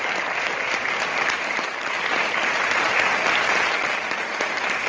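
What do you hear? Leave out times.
Audience applauding after a school string orchestra's piece.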